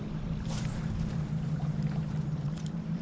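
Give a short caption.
Boat motor running at a steady low hum.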